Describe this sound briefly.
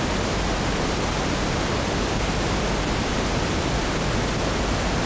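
Steady hiss of a camera's microphone and room noise in a quiet bedroom.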